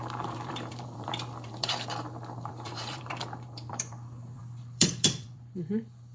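Metal spoon stirring pasta in a stainless steel pot of boiling water, scraping and clinking against the pot, with two sharp clinks about four and a half seconds in.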